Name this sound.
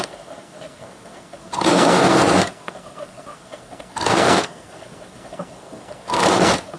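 sewing machine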